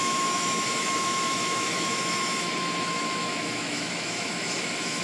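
Automatic tunnel car wash heard from inside the car: cloth curtains and brushes sweeping over the body with water spray and machinery, a steady wash of noise. A thin steady high tone runs through it and stops near the end.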